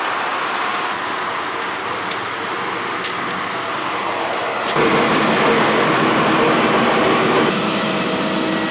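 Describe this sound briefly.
Construction machinery engine running steadily, heard in several cut segments with sudden changes in level, with a few sharp knocks.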